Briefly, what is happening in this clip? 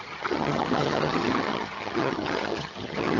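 Feet stomping and wading through shallow stream water and bankside grass, with water sloshing and splashing in uneven surges. This is fish being driven into a hand-held scoop net.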